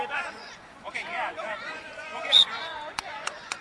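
Voices of adults and children calling out across a youth flag football field. A short, sharp, loud sound comes about two and a half seconds in, followed by a few quick sharp clicks near the end.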